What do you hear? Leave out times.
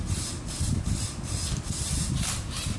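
LEGO Mindstorms EV3 Rubik's cube robot (MindCub3r) at work: its motors and plastic gears turn and flip the cube in its tray.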